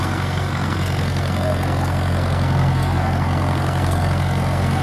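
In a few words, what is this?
tractor engine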